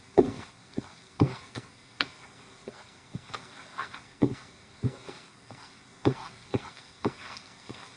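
A spatula knocking and scraping against a nonstick frying pan while stirring scrambled eggs: irregular knocks about every half second, the loudest about half a second in.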